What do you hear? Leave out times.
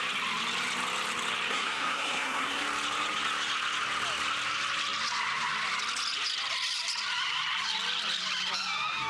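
Drift cars sliding sideways, their tyres squealing without a break while the engines rev up and down over and over; one is a BMW E30 with a 4.4-litre V8 swap.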